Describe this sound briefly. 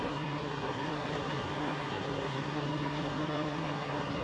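Motorbike engine running at a steady cruising speed, a constant drone over wind and road noise.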